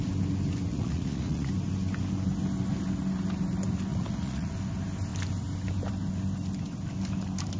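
A small engine running steadily at an even speed, with a few faint clicks over it.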